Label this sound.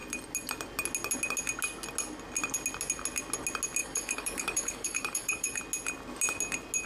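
spoon stirring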